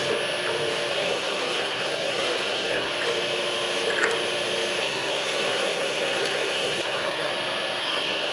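Milling machine spindle running steadily while a twist drill cuts a hole through a small metal plate held in the vise.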